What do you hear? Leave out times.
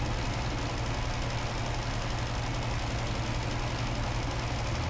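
A steady low mechanical hum from a running motor.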